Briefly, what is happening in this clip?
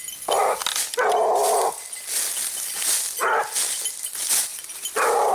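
Grand bleu de Gascogne hounds giving tongue.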